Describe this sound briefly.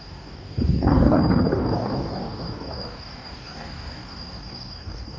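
Insects in the seaside trees giving a steady high-pitched drone, broken by gusts of wind buffeting the microphone.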